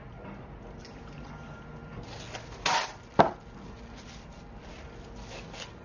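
Red wine trickling faintly from a bottle into a glass bowl of meat, then two sharp knocks a little after two and a half seconds in. From about halfway there is repeated crinkling of Press'n Seal plastic wrap as it is stretched over the bowl.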